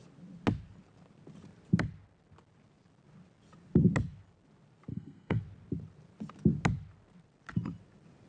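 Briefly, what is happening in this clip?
Axe chopping into wood.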